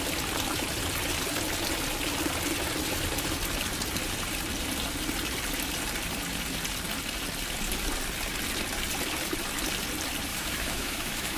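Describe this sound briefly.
Water fountain splashing and trickling steadily, with a couple of slightly louder splashes along the way.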